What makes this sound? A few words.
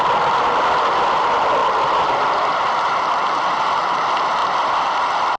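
noise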